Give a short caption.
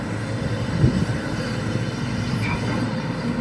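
Sany excavator working.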